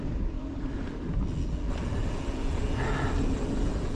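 Canyon Spectral mountain bike riding a dirt forest singletrack: the tyres rolling over the trail and the bike's movement make a steady rumbling noise, picked up by a GoPro mounted on the bike.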